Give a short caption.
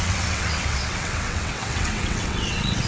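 Steady low outdoor rumble with faint, scattered chirps of small birds.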